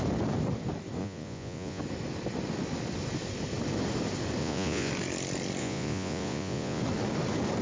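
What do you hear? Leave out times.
Wind rushing and buffeting over the microphone of a moving vehicle, rising and falling in gusts, with the vehicle's engine running underneath.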